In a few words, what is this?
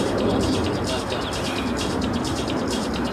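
bird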